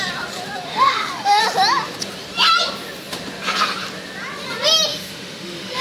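Young children's high-pitched shouts and squeals at play, with several loud cries in a row.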